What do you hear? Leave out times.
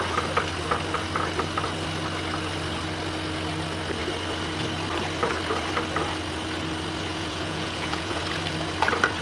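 A metal ladle scooping soup in a large steaming stockpot, with occasional sharp clinks of metal on the pot. Under it runs a steady mechanical hum.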